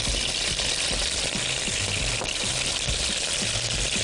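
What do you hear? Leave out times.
Chunks of raw beef sizzling in hot oil in a pan: a steady frying hiss dotted with small crackles as the meat sears.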